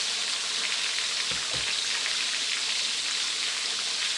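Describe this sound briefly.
Pieces of fermented fish (pla som) deep-frying in hot oil in a steel wok: a steady, even sizzle.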